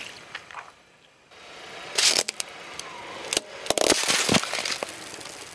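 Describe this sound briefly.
A car tyre rolling over and crushing objects on asphalt: plastic yogurt pots and a piggy bank crack and crunch in several separate bursts, with a car engine running low under some of them.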